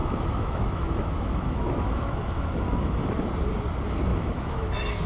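Freight cars of a mixed freight train rolling past: a steady rumble of wheels on the rails, with a brief high squeal near the end.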